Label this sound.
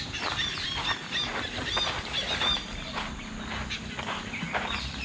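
birds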